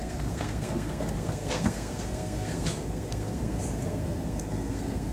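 Steady low rumble of a German ICE high-speed train running over the track, heard from inside a passenger car, with a few light clicks.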